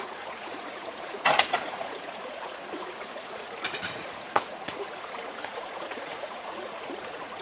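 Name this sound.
rooster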